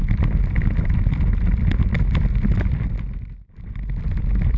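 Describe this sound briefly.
Loud, steady low rumble and rattle of a bicycle-mounted camera shaking over cobblestones as the bike rides along, with wind on the microphone.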